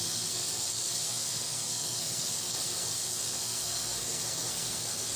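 Steady background hiss with a low hum underneath, the room's constant noise, unchanging throughout.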